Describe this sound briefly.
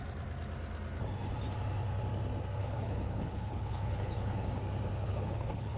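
Diesel train locomotive engine running.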